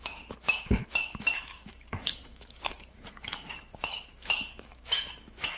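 A metal spoon clinking and scraping against a ceramic soup bowl, a quick run of sharp taps that each ring briefly, as soup is scooped up. A dull knock comes about half a second in.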